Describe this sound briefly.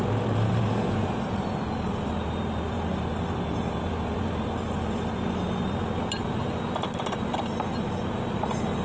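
Occasional light metallic clinks and knocks as the cast front-axle housings, bevel gears and bearings of a Kubota Sunshine 225 tractor are handled and set down on the bench, over a steady low background hum.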